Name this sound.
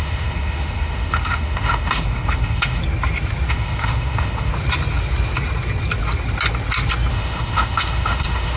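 control valve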